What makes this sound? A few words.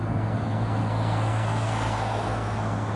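jet airliner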